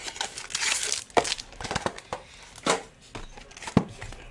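Trading card packaging being handled and opened: wrappers crinkling and cardboard box flaps clicking and tapping now and then, with a longer stretch of crinkling near the start.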